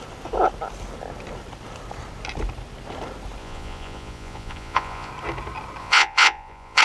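Camera shutter firing three times close to the microphone, two quick sharp clicks about six seconds in and a third near the end, over faint rustling.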